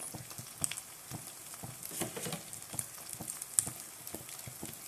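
A fried egg topped with cheese and ham sizzling faintly in a hot frying pan, with irregular small pops and crackles from the fat.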